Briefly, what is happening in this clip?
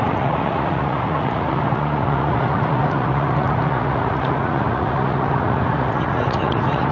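A steady engine drone with a low hum, holding an even level.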